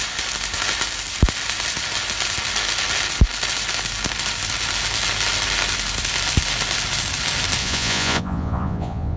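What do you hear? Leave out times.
Stick (MMA) welding arc from a mini inverter welder.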